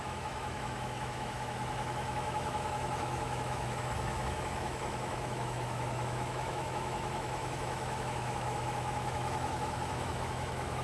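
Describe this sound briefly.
Chrysler 300C's 5.7-litre Hemi V8 idling steadily with the bonnet open.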